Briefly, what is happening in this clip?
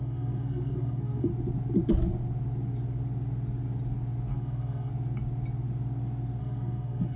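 Metal transmission parts, a clutch drum and piston, knocking and clinking against a turned aluminium piston-installer ring and the metal bench as they are handled.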